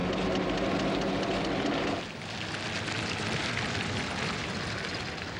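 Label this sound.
car engine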